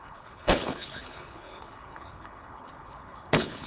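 Two sniper rifle shots, sharp cracks about three seconds apart, the first about a second in and the second near the end.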